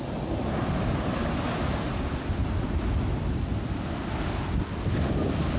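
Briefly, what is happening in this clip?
Heavy surf: big sea waves breaking one after another on a sand beach, with foam rushing up the shore.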